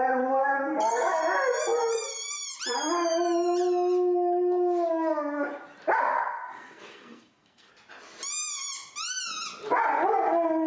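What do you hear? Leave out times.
A rottweiler–boxer mix dog howling.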